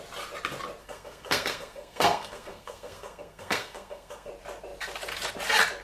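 A small cardboard mailer box being handled and opened: a few sharp cardboard knocks and scrapes, the loudest a little over halfway through, then paper rustling as sheets are pulled out of the box near the end.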